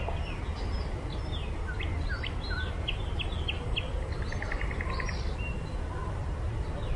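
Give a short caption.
Several songbirds calling and singing at once: scattered chirps, short trills and quick series of notes, over a steady low rumble.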